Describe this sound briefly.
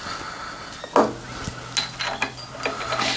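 Small metal parts clinking and knocking: a few separate sharp clicks.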